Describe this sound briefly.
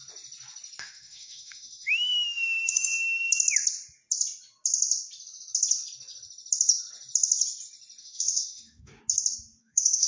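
A caged blue nuthatch (rambatan Doraemon) calling.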